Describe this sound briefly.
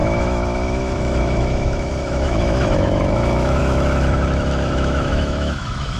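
Small petrol engine of a motorized bicycle running under way, its pitch rising and falling again and again as the throttle is opened and eased off, with a few short drops in revs.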